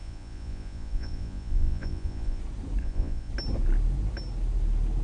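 Inside the cabin of a Honda S2000 (AP2) with its 2.2-litre four-cylinder engine, driving slowly: steady low engine and road rumble. About four light clicks come through the middle.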